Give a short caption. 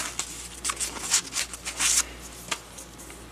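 Bubble wrap crinkling and rustling as it is handled and unwrapped, with sharp crackles throughout.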